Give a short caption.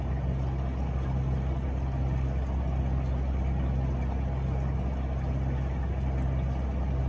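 Gasoline pouring in a steady stream from a fuel tank's sending-unit opening and splashing into a drain bucket, over a steady low mechanical hum that pulses evenly.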